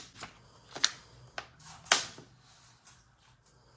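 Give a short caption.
Small round magnets clicking against a stainless-steel refrigerator door as photo prints are pinned up, with light rustling of the prints between the clicks. There are several sharp clicks.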